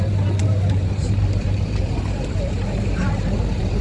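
A nearby vehicle engine idling: a steady low hum, loudest for the first second and a half, under the faint chatter of a street crowd.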